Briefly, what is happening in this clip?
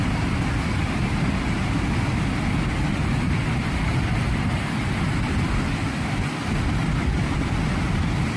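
Steady roar of a river in spate: white water rushing through rapids and pouring over a broad waterfall.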